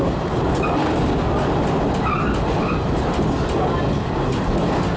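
JR Kyushu 415 series electric multiple unit running along the line, heard from inside the front car: a steady rumble of wheels and running gear with scattered light clicks.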